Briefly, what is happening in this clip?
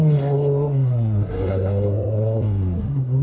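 A sports car engine idling steadily.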